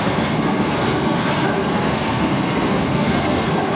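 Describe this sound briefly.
Moskva-2020 metro train running between stations, heard from inside the car: a steady, loud rumble of wheels and motors on the rails.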